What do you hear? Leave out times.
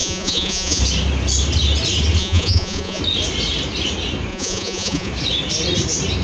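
Many small birds chirping at once, a dense, continuous chatter of short high chirps, over a low steady hum.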